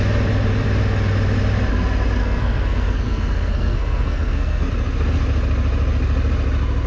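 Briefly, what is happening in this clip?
Honda Africa Twin motorcycle engine running steadily.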